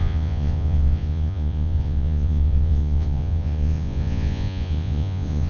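Steady low rumble of engine and road noise inside a moving vehicle's cabin.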